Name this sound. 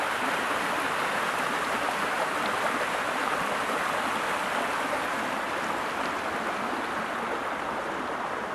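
waterfall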